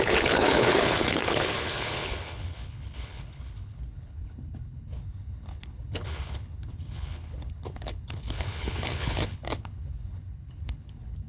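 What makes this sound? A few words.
snail shells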